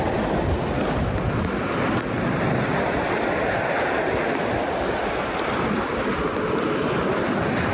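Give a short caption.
Sea surf washing onto the beach, a steady rushing noise that swells and eases slightly.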